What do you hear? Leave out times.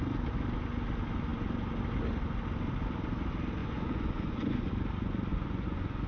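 Dirt bike engine running at road speed, heard from the rider's seat over wind and road noise.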